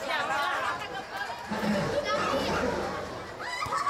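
Field-side voices at a youth football match: several high-pitched children's and spectators' voices shouting and chattering at once, overlapping, with no single voice standing out.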